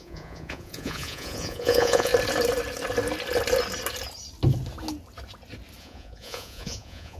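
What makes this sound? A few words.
water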